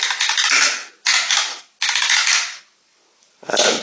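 Computer keyboard keys clicking as a short command is typed, in three quick runs of keystrokes with brief pauses between them, then a gap near the end.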